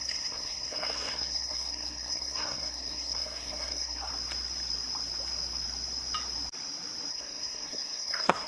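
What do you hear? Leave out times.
Shallow forest stream trickling over rocks, with irregular splashes and sloshes as a person scoops water with a plastic bag and wades barefoot through it. A constant high-pitched buzz sits over the water.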